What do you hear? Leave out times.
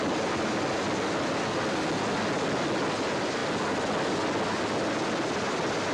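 Helicopter engine and rotor running steadily, a loud continuous noisy drone.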